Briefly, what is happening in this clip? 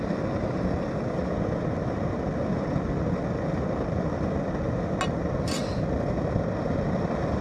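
Primus Omnifuel stove burning steadily under a Trangia kettle, a constant rushing noise. A few sharp clicks of a fork against the frying pan come through it.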